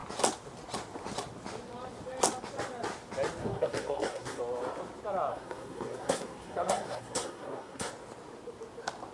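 Voices calling out at a distance, mixed with irregular sharp snaps of airsoft guns firing across the field, about one or two a second.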